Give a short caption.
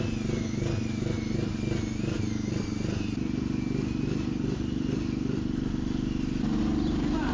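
Electric angle grinder grinding lettering off a marble memorial plaque: a high whine whose pitch wavers as the disc is pressed into the stone.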